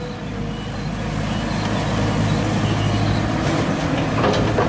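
Diesel engine of a Caterpillar 312B hydraulic excavator running steadily as it digs mud from a flooded ditch bank, with a few short knocks about four seconds in.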